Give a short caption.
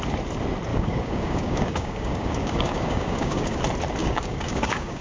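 Mountain bike ridden fast down a dirt forest trail: a steady rumble of wind on a helmet-mounted camera's microphone and tyres on dirt, with constant clattering from the bike's chain and frame over roots and bumps.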